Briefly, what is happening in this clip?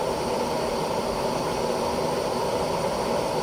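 Steady hiss from a small gas burner heating a vintage Luxa Express stovetop coffee maker as it brews.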